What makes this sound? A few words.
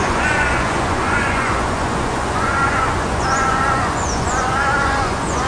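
crow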